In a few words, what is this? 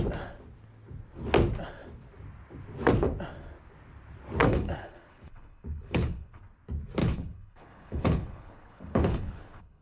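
sledgehammer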